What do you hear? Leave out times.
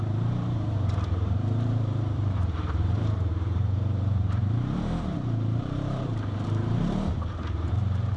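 Polaris RZR side-by-side engine crawling a rocky trail in low gear, its revs rising and falling with the throttle.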